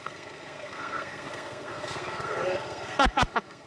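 Motorcycle engine running steadily at low revs, with three short loud thumps on the microphone about three seconds in.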